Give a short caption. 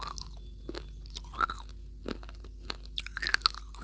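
Close-miked biting and crunchy chewing of a brittle grey-white chalk-like slab.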